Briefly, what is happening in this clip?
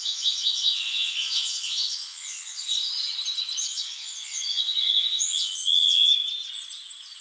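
Small birds chirping and trilling in overlapping high-pitched phrases that come in louder and quieter bouts.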